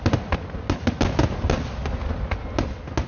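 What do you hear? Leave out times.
Starmine fireworks barrage.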